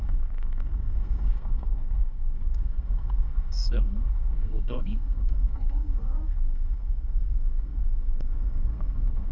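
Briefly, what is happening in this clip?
Vehicle driving slowly on a gravel road: a steady low rumble of engine and tyres throughout.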